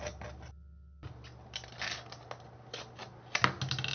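Scissors cutting through a thin clear plastic bottle: irregular sharp clicks and crackles of the plastic as it is snipped, with a short pause about a second in.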